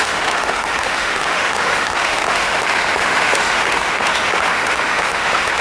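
Studio audience applauding, steady dense clapping throughout.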